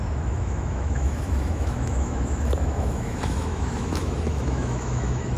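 Garden ambience: a steady low rumble under faint, steady insect chirping, with a few soft ticks.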